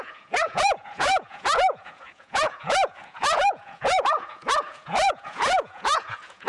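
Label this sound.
dog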